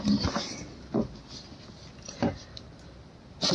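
Soft rustling and handling noises as knit fabric shoes are picked up and set down, with two light taps about a second and a half and two and a half seconds in, and a louder rustle near the end.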